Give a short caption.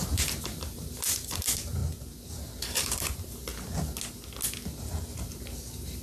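A football trading card being handled and slid into a plastic sleeve on a tabletop: scattered small crinkles, rustles and clicks, with a few soft knocks.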